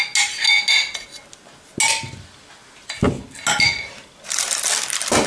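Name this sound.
spoon on glass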